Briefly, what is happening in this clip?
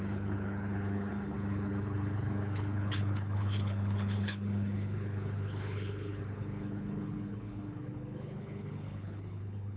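A motor or engine running steadily at a fixed pitch, a low hum.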